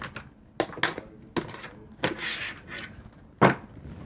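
Tarot cards being gathered up and shuffled on a wooden tabletop: a string of sharp card clacks and taps, a brief swishing shuffle midway, and the loudest knock a little before the end as the deck is squared.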